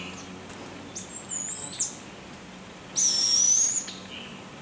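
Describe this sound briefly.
Juvenile barred owl's begging calls.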